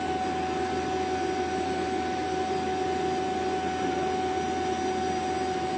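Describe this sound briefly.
Fieldpiece VP85 vacuum pump running steadily with an even motor hum, evacuating a refrigerant recovery tank through its hoses toward a deep vacuum of 500 microns.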